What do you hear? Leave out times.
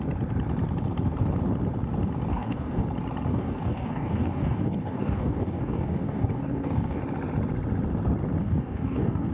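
An engine running steadily, a continuous low rumble with no breaks.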